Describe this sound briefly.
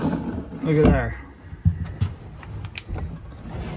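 A small 1959 Meadows Mill 8-inch stone gristmill running and grinding shelled corn into grits and fine cornmeal.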